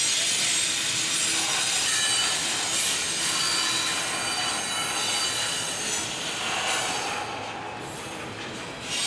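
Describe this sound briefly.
Double-stack container freight train rolling steadily past, its steel wheels running on the rails, with thin high squealing tones that come and go.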